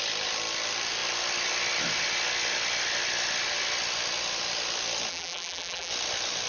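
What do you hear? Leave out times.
Bosch IDH182 "Freak" 18-volt brushless impact driver hammering a long TimberLOK screw into stacked pine boards.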